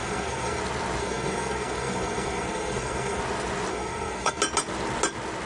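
Vegetables in sauce simmering and sizzling in a stainless steel pan, a steady hiss. Cooking tongs knock against the pan five times in quick succession near the end.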